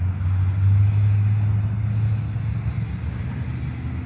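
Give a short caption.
A motor vehicle engine running steadily, its pitch shifting now and then, with a few sharp clicks.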